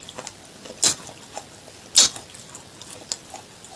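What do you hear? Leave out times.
Close-miked crisp crunches as a person bites and chews pieces of a hard, brittle grey slab.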